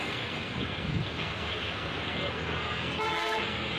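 Steady outdoor traffic noise, with a vehicle horn giving one short honk about three seconds in, the loudest sound.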